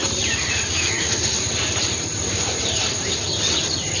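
Insects shrilling in one steady high pitch, with scattered bird chirps over it.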